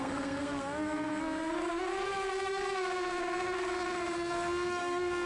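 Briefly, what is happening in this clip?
Walkera Runner 250 racing quadcopter's brushless motors whining, the pitch rising and falling with the throttle.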